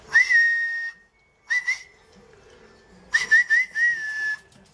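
A person whistling to call puppies: a rising note held for most of a second, two short chirps, then three quick rising chirps and a longer held note.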